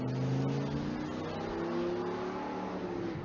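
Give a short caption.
Ford Econoline van's V10 engine revving as the van pulls away from a standstill and drives past.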